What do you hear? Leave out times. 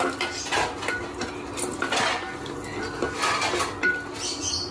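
Wooden spatula stirring popcorn kernels in a metal pot: irregular scraping and clattering of the spatula and kernels against the pot.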